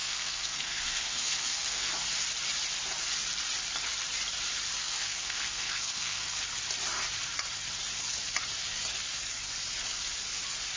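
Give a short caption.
Ground tomato, onion and spice masala paste sizzling steadily in hot oil in a kadhai.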